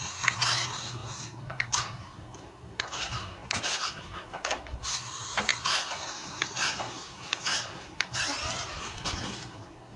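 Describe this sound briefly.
Small electric motor and plastic gearbox of a toy RC rock-crawler truck whirring in stop-start bursts as it drives on a concrete floor, with clicks and rattles of gears and wheels.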